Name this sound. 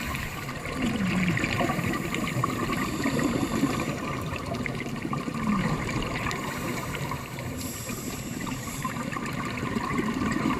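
scuba bubbles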